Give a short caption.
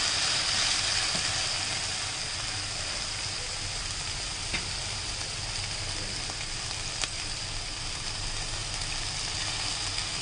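Sliced green capsicum and shredded cabbage sizzling in hot oil in a non-stick pan, a wooden spatula stirring and scraping with small scattered clicks.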